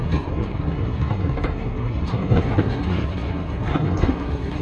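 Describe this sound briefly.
Heritage mixed train rolling along jointed track, its wheels clicking over the rail joints at an uneven rhythm over a steady low rumble, getting gradually louder.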